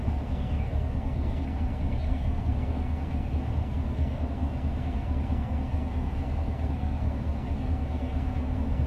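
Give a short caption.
Vehicle engine idling steadily with a low, even hum. Faint, short, falling bird chirps come now and then, with a couple of small clicks.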